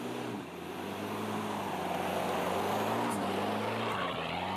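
Off-road Suzuki Vitara's engine revving under load on a steep climb, the revs dipping and picking up again a few times. It grows loudest as the vehicle passes close by about three seconds in, with tyres churning through leaves and mud.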